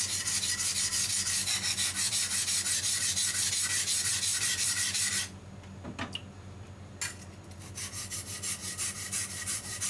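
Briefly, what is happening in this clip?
Kitchen knife being sharpened on a whetstone: fast, steady back-and-forth strokes of the steel blade grinding on the wet stone.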